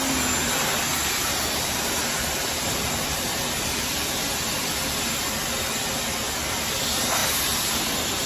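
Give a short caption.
Handheld hair dryer blowing steadily on wet hair being brushed straight with a round brush, its hiss swelling and easing as it is moved along the hair.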